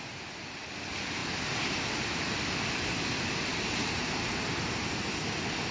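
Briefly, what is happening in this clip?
Heavy storm surf, stirred up by an approaching hurricane, breaking and washing up the shore, with wind on the microphone.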